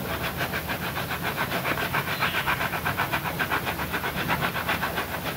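A stiff-bristled scrub brush rubbing quickly back and forth over a wet, soapy abacus part, making rapid rhythmic scratchy strokes, about seven a second.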